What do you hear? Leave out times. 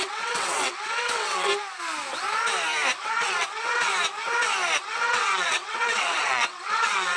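Corded electric hand planer running, its motor pitch dipping and recovering with each quick pass over a small board.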